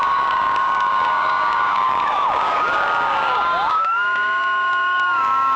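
Audience of teenagers cheering after a dance act, with several long, high-pitched screams held over one another.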